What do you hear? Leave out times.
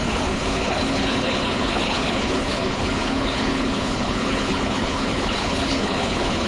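Metro train running at steady speed on an elevated line, heard from inside the carriage: an even rumble of wheels on rail with a constant low hum.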